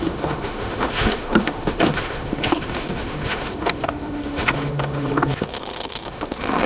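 Plastic battery ventilation duct pieces being handled and pushed together: scattered clicks and light rattles, with one louder click almost two seconds in and a stretch of rustling and jingling near the end.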